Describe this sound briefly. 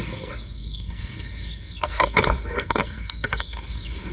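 Chickens clucking.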